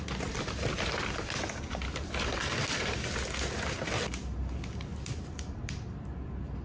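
Brown paper bag rustling and crinkling as it is handled and set down, loudest about two and a half seconds in, then a few lighter crinkles and clicks as an item is pulled out.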